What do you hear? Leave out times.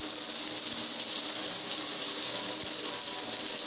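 Garden hose nozzle spraying a steady jet of water onto a metal gas grill, an even high hiss with water splashing off the lid and running down the front.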